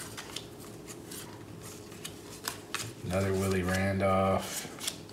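Cardboard trading cards being flicked through one by one in the hands: a run of light, irregular clicks and soft rustling.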